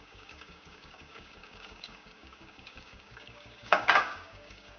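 A tin of tuna being drained at the kitchen sink: quiet small clinks and trickling liquid, with one short louder splash about three and a half seconds in.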